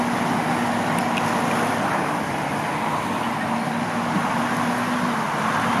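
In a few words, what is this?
tractor engine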